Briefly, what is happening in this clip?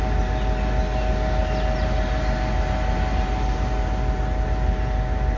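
Diesel locomotive engine running steadily: a low rumble with a steady hum over it.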